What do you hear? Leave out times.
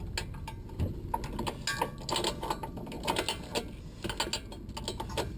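Wrench clicking in short runs of quick strokes as the rear wheel hub's mounting bolts are backed out from behind the hub, with metal clinks in between.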